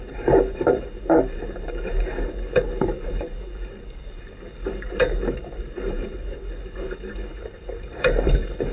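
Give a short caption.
Water rushing and splashing along the hull of a Sunfish sailboat under way, over a steady low rumble. A handful of sharp knocks or slaps stand out.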